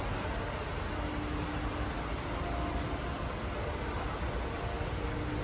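Steady low engine rumble with a faint, constant hum on a car ferry's vehicle deck. It is unbroken, with no distinct knocks or changes.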